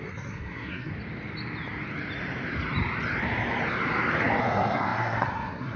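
A vehicle passing: a rush of noise that swells, peaks about four and a half seconds in and fades away. Footsteps on the pavement knock near the end.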